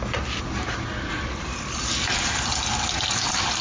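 Corn tortilla shell frying in hot avocado oil in a saucepan: a fine sizzle and crackle that comes in about halfway and grows louder, after a quiet start with one light click.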